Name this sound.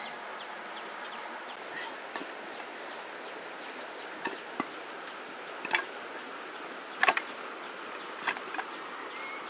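riverbank ambience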